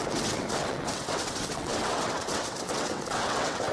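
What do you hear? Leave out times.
Weco Laser fountain battery burning: after a quiet start, it bursts into a loud, continuous dense crackling and hissing of sparks, thick with rapid pops.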